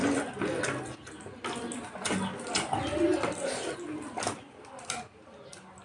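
Close-up eating sounds: wet chewing and mouth smacking, with fingers squishing and mixing food on a paper plate, in many short clicky strokes that grow quieter in the last second.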